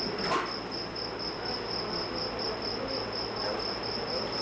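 A continuous high-pitched chirring tone, pulsing evenly several times a second, over a steady hiss and a low hum, with one brief click about half a second in.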